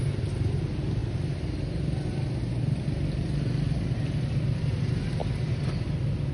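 A steady low rumble, even in level throughout, with one brief faint squeak about five and a half seconds in.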